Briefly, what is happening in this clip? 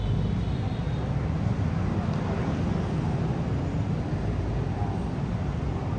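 Steady road traffic on a busy city street: a continuous low rumble of engines and tyres, with voices of passers-by underneath.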